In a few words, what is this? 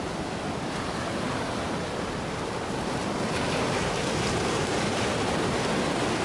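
surf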